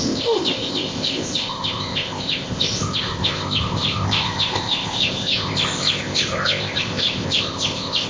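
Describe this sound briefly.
Insects chirping in a fast, even pulse over forest ambience, with scattered faint bird calls.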